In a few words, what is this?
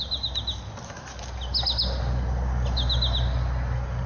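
bird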